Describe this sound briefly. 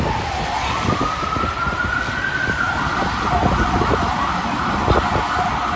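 Emergency vehicle siren wailing.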